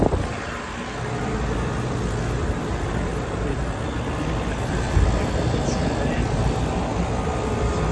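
2014 Thermal Zone split-system air-conditioning condensers running: the condenser fan blowing with a steady hum from the compressor, on units with plugged coils that are frozen up. A brief low thump at the start.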